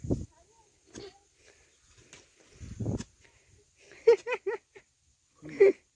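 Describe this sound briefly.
Hand hoe chopping into dry soil.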